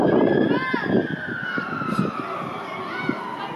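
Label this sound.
siren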